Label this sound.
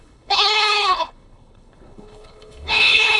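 goat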